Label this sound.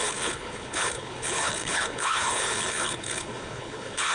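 fishing reel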